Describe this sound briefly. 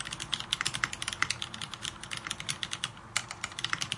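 Continuous fast typing on a custom Montage prototype mechanical keyboard: retooled Cherry MX Black linear switches lubed with Krytox 205g0 on 52 g springs, in a 1.5 mm aluminium top-mount plate, with Permatex-lubed stabilizers.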